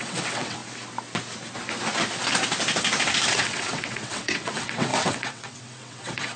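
A small dog scrabbling and digging on a bed, its paws scratching and the comforter and pillow rustling, busiest from about two to four seconds in, with a few sharp taps after.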